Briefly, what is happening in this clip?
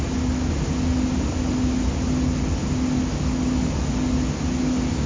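Cabin ride noise of a Siemens S200 light rail vehicle under way: a steady low rumble.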